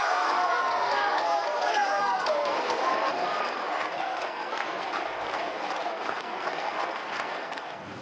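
A large crowd cheering and applauding: many voices shouting together for the first few seconds, then dense clapping that eases off a little toward the end.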